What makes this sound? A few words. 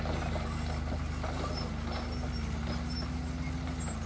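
diesel engine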